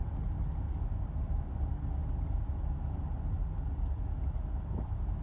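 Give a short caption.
Inside a truck cab on the move: a steady low engine drone and road rumble from the tyres on worn, patched asphalt.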